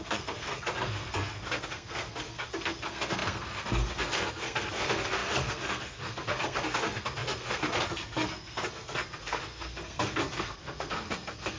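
Small clicks and rustles of hands handling a wood-glue bottle against a pine board while glue is dabbed into screw holes, with one louder low thump about three and a half seconds in.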